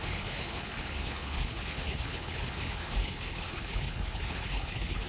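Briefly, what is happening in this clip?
Steady noise inside a moving car in heavy rain: rain on the windshield and tyres hissing through water on a flooded road, over a low rumble of the car.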